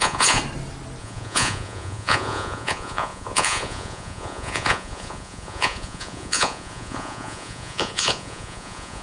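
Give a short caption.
Steel clutch parts of a Ford C4 automatic transmission clinking and tapping as they are handled and fitted into the clutch drum by hand.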